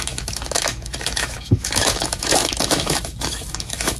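The wrapper of a trading card pack being torn open and crinkled: irregular crackling, loudest at the start and thinning out toward the end.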